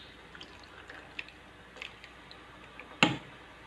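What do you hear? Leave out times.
A metal ladle stirring beef innards in water in a stainless steel pot.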